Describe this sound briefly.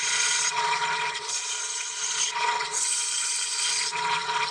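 Drill press running with a Forstner bit, boring repeated overlapping holes into cherry wood to hollow out a case.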